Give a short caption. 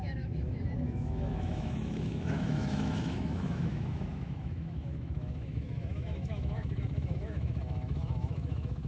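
Dune buggy and sand rail engines running hard across open sand, their drone rising and falling in pitch as the vehicles pass.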